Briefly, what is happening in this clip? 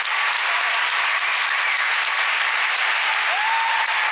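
Large theatre audience applauding steadily: the closing applause of a stage show.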